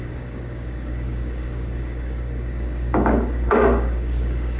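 Glass tasting glasses set down on a wooden table: a softer knock, then a sharper, louder clink about three and a half seconds in, over a low steady room hum.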